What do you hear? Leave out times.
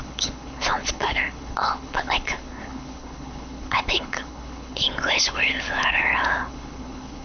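A woman whispering softly close to the microphone, with many small clicks scattered through it.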